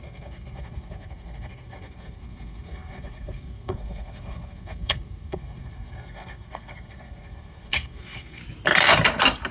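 Coloured pencil scratching faintly on paper as a stamped image is shaded in with small strokes. Near the end come a few louder clacks as pencils are picked up and swapped.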